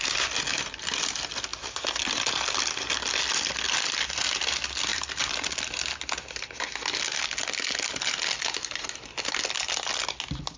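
Cellophane and paper packaging crinkling and rustling as hands fold and handle it, a dense crackle for about ten seconds that thins out near the end.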